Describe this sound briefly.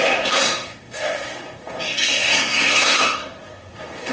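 Clatter of household objects being handled, with some metallic ringing, in three bouts.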